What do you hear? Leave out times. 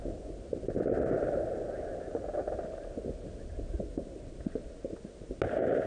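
Fireworks going off: about a dozen sharp bangs of bursting shells at uneven intervals, with steady background noise between them.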